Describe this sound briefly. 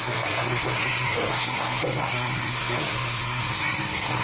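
Steady hiss and mains hum of an old recording, with irregular rustling and small clicks throughout.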